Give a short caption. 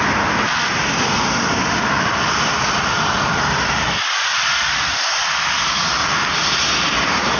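Airbus A340-600's four Rolls-Royce Trent 500 turbofans running at low power as the airliner rolls along the runway, a steady jet hiss and whine.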